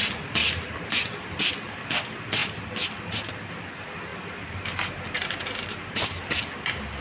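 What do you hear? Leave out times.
Rubber hand air-blower bulb puffing short blasts of air to clean the small parts of a quartz clock movement.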